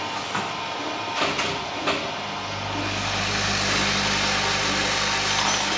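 A flour-bagging doser with a stainless hopper and feeder trough starts up about two and a half seconds in and runs with a steady hum as it fills a paper bag. A few light knocks come before it starts.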